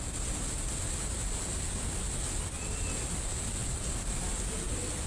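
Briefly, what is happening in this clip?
Steady hiss from a trail camera's microphone.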